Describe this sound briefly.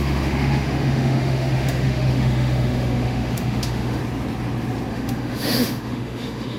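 Mountain bike rolling over a wet sandy trail.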